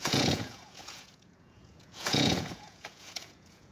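Two-stroke Stihl MS 250 chainsaw being pull-started with the choke set: two pulls of the starter cord about two seconds apart, each a short whirring rattle, and the engine does not catch.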